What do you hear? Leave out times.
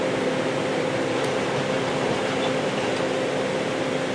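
A steady machine hum with a rushing air noise, like a cooling unit or fan running, and a few faint light clicks of an empty plastic soda bottle being pawed and bitten by a cat.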